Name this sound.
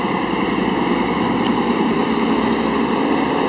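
car engine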